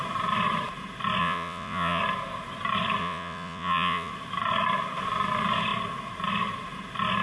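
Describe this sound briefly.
Fallow deer buck groaning in the rut.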